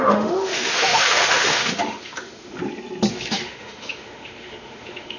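Water splashing and sloshing in a metal bowl of beet-washing water for about two seconds, then a few light knocks of handling.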